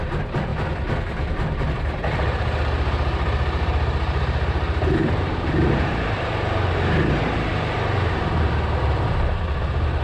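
2008 Arctic Cat Prowler 650 XT's engine idling steadily just after starting, with a few brief swells in level around the middle.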